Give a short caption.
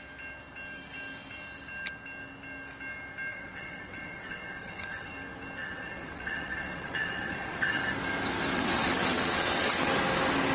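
Railroad crossing bell ringing steadily while a VIA Rail passenger train, led by a GE P42DC locomotive, approaches.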